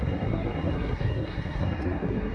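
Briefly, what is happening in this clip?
Wind buffeting the microphone through an open car window, over the steady rumble of the car's tyres and engine as it drives along at road speed.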